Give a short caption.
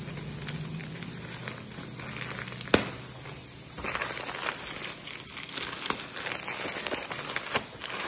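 Scissors cutting into a plastic courier mailer, the plastic crinkling and rustling as it is handled and snipped, with three sharp knocks spread through.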